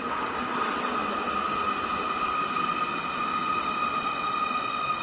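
Munich U-Bahn train pulling into an underground station: the rumble of wheels on rail with a steady high whine running through it, growing a little louder as the train comes alongside the platform.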